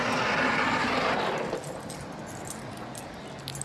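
Newspaper rustling close to the microphone for nearly two seconds, then fading to a low steady background hum.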